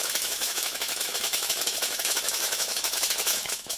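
A foil seasoning sachet being shaken over a plastic tub as cheese powder is sprinkled out: a rapid, steady crinkling rustle of the packet. It dies away shortly before the end.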